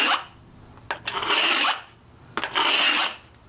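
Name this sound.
file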